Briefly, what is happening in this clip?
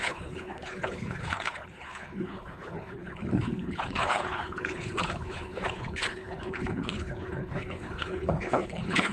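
Small fishing boat's engine running steadily under way, with water splashing and sloshing against the hull in irregular surges.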